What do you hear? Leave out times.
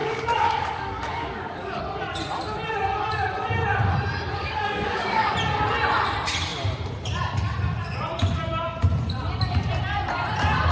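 A basketball game in a large echoing sports hall: the ball bouncing on the wooden court, with players' and spectators' voices calling out.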